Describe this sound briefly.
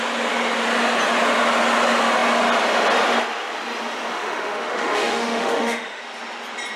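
Amtrak GE Genesis diesel locomotives arriving on a station track, their engines growing louder as they approach.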